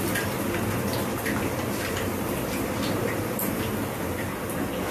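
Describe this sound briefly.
Hot frying oil in a kadai crackling, with scattered small pops over a steady hiss, as the fried soya chunks are lifted out of it.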